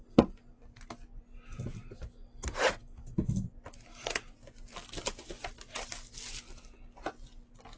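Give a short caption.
Foil trading-card pack wrapper being torn open and crinkled by hand, in long rustling stretches, with a few sharp clicks from the cards being handled.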